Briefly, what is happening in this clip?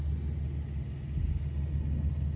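Steady low rumble with no clear beginning or end.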